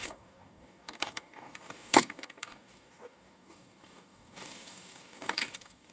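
Handling noises from hand wiring work on an ATV: scattered small clicks and rustles of wire and tools against the plastic body, with one sharp click about two seconds in that is the loudest sound.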